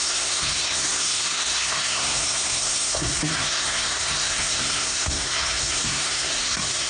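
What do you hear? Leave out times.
Pork chops sizzling in butter in a frying pan, a steady hiss throughout.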